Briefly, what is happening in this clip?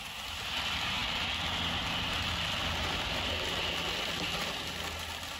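Steady hiss of heavy rain.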